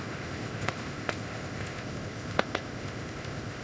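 Bacon sizzling in a frying pan on a portable gas camping stove: a steady hiss with sharp pops and spits, one just after the start and two in quick succession about two and a half seconds in.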